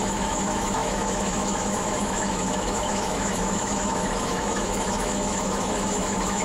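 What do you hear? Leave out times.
Water running steadily in a goldfish aquarium.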